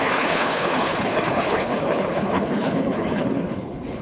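Nine BAE Hawk T1 jets flying past in close formation: a steady, broad jet roar that fades somewhat about three and a half seconds in.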